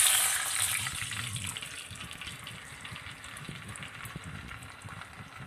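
Buttermilk poured onto hot oil and spices in an earthen pot, setting off a sudden burst of sizzling just after it starts that dies down over the next two or three seconds to a faint hiss.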